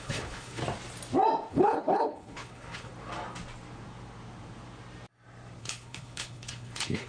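A dog barking: three quick barks in a row about one and a half seconds in.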